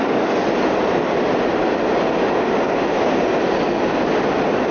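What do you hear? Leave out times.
R46 subway train pulling out of a station.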